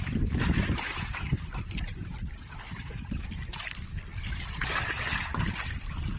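Wind buffeting the microphone over a boat at sea, with water sloshing and splashing; near the end a giant grouper splashes at the surface as it is hauled up alongside the hull on a handline.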